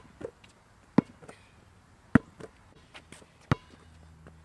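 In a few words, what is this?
basketball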